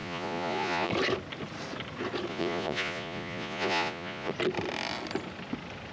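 Knocks and clicks of gear being handled in a small inflatable pontoon boat, with squeaky creaks about half a second in and again around three and a half seconds in as the angler swivels on the boat seat.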